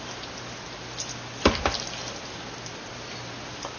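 Thick peanut stew being spooned out of an Instant Pot into a bowl: a few light clinks and one louder knock about one and a half seconds in, over a faint low hum.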